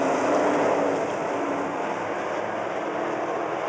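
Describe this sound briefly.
A pack of late-model stock car V8 engines running around an oval track.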